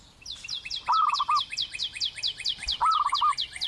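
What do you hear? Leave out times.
Zebra dove cooing.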